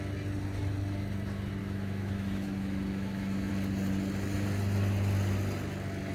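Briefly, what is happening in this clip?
Gasoline walk-behind lawn mower engine running steadily.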